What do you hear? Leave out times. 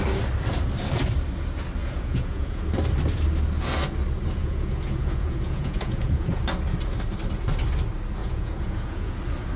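Handling and walking noise inside a motorhome: a steady low rumble.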